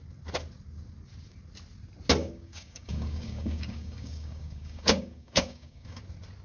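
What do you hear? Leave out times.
Cloth rubbing over the sheet-metal bonnet and grille of a Mahindra Yuvo Tech+ 405 DI tractor, with a few sharp knocks and a steady low hum underneath.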